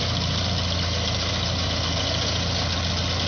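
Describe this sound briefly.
Tractor-mounted combine harvester on a Powertrac tractor running steadily while cutting rice: a constant engine drone with broad mechanical noise from the harvesting machinery.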